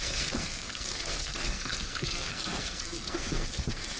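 Several wild boars feeding with their heads down: a steady run of crunching, crackling chewing and rooting noises, with a few short low grunts near the end.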